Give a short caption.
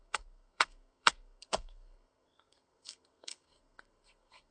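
Carving hatchet chopping into a wooden spoon blank held upright on a stump chopping block.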